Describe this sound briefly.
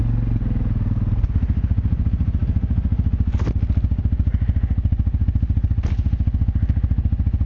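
Quad bike (ATV) engine running steadily at low revs.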